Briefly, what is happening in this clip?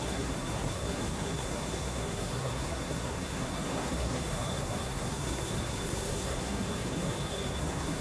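Steady, dense rumbling noise with a thin, high steady whine running through it, like a distant engine drone.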